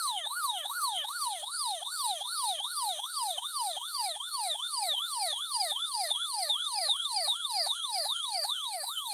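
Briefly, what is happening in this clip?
STANIOT home-security alarm panel's built-in siren going off.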